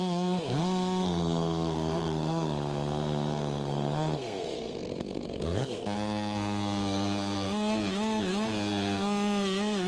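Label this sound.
chainsaw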